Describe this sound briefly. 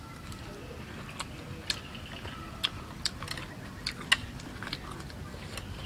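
Eating sounds: chewing of pig skin salad, with scattered sharp clicks of chopsticks and spoon against the metal tray.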